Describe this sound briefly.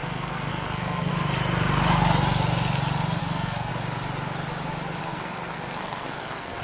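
A motor vehicle passes close by.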